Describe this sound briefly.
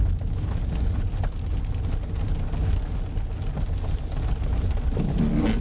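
Seat Leon 1M driving: a steady low rumble of engine and tyre noise.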